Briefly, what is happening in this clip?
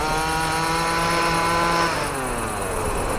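Motorcycle engine revving.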